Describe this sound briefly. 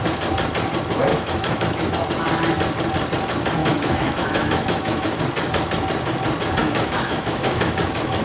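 CNY E900 computerized embroidery machine stitching a design: a steady, rapid needle clatter with a constant whine underneath.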